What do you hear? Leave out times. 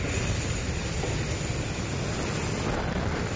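Freight wagons rolling past at close range: a steady rumble and rattle of steel wheels on the rails, with a few separate clacks, passing into a rail tunnel.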